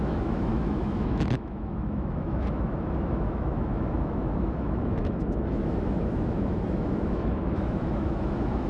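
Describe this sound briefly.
Steady engine and airflow noise inside an airliner cabin, strongest in the low end.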